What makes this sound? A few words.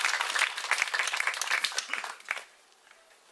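applause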